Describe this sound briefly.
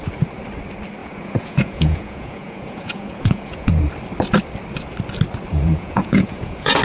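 Chef's knife cutting through a block of firm tofu and knocking on a wooden cutting board.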